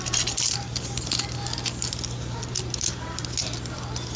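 Small metal pistol parts clicking and clinking as they are turned over in the fingers: the metal rear rail knocking against a polymer pistol frame, in irregular light taps, over a faint steady low hum.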